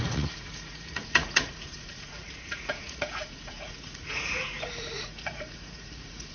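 Chopped onion sizzling as it fries in hot oil in a wok. A spatula taps and scrapes against a bowl as the last of the onion is scraped in, with a few sharp taps about a second in.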